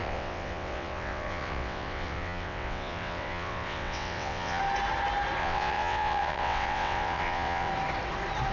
mk marathon ... close to finish in the stadium mk ... dpa 4060s clipped to bag to zoom h5 ... plenty of background noise ... levels all over the place ... two family members took part in the super hero fun run ... one member took part in the marathon ...